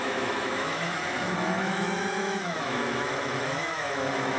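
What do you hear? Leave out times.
Several small model-aircraft engines running together on a large radio-controlled model of the Spruce Goose flying boat, a steady high buzz. Their pitch dips and rises a few times as the throttle changes.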